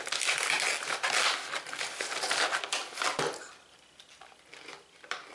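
A plastic snack pouch crinkling as it is handled and opened, with many small crackles for about three and a half seconds, then only a few faint clicks.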